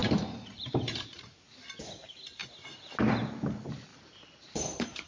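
Hand hammer blows against a large boulder being broken up: a few separate heavy strikes at uneven spacing, the loudest near the start and about three seconds in, with a quick pair near the end.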